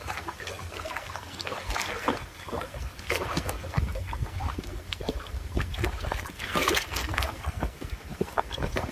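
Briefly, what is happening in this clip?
Small waves on a lake lapping and splashing irregularly against the shore, with a low rumble of wind on the microphone now and then.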